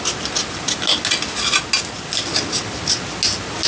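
Small curved-blade scissors snipping around a molded part in a thin plastic sheet: a series of light, crisp cuts, the sharpest about a second in and again just before the end.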